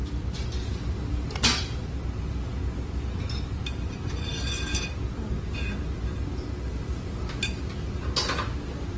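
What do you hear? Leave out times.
Metal serving spoons clinking against a serving pot and a stainless steel buffet tray: a few short sharp clinks.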